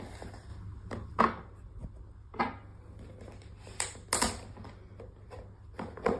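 Slow footsteps on a hardwood floor: a short, soft knock every second or so, some in close pairs, over a faint low room hum.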